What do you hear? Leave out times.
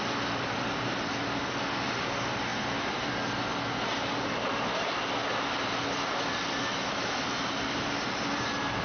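Tracked excavator's diesel engine running steadily with a constant drone while it tears down a brick building.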